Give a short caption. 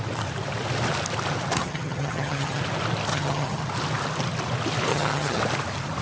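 Small waves lapping on a rocky lake shore, with a steady low rumble of wind and a few light clicks and crunches.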